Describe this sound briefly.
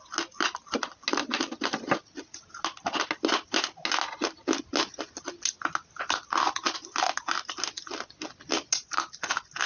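Slate pencils and slate pieces being bitten and chewed close to the microphone.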